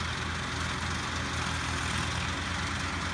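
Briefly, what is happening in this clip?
Diesel tractor engines working steadily under load while a tractor-driven fodder harvester chops standing maize and blows it into a trolley, with a steady mechanical drone that grows gradually louder as the machines draw closer.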